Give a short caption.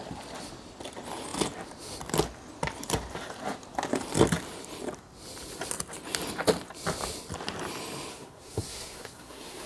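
Knife cutting through the flesh of a large alligator gar being filleted, with irregular crunching and tearing strokes as the blade works along the fish.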